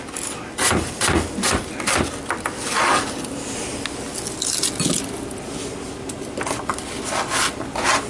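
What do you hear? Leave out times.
Chef's knife chopping an onion on a plastic cutting board.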